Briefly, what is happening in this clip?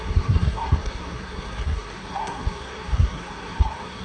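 Irregular low thumps and rumbles, as of a phone microphone being handled, over a faint steady hum.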